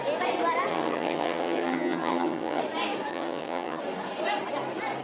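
Indistinct chatter of many voices talking at once, with no single clear speaker.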